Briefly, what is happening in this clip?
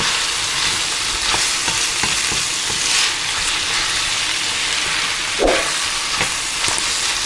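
Diced chicken and chopped green onions sizzling in a hot pan as they are stirred with a spatula, a steady frying hiss with scattered light scrapes and taps of the spatula on the pan.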